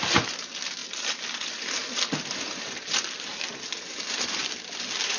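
Thin plastic packaging bag crinkling and rustling with many small crackles as it is handled and pulled open.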